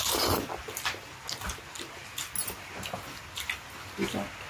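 A person chewing soft food close to the microphone, with wet mouth clicks and smacks. It opens with a louder, noisy bite lasting about half a second.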